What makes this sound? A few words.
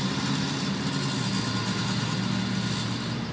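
vehicle engine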